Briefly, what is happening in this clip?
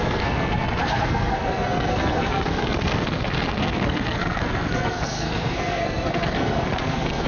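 Rental go-kart heard from the driver's seat running at speed around a track, a steady rush of noise with the motor's whine slowly rising and falling as the kart accelerates and brakes through the corners.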